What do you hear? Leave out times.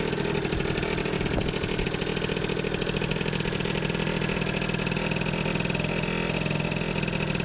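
Yamaha BW's scooter engine running steadily at idle, its note holding level throughout.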